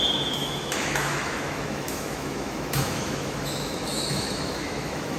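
Volleyball rally on an indoor hardwood court: the ball is struck about three times, roughly a second apart, the hit about three seconds in the loudest, with sneakers squeaking on the floor near the start and again about four seconds in. The hits echo in the large hall.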